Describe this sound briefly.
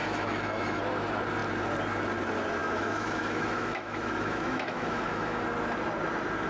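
Mobile excavator running with a steady drone and a whine as its tiltrotator arm is worked, with crowd chatter behind.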